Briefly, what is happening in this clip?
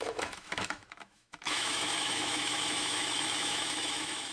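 Food processor grinding Oreo cookies into crumbs.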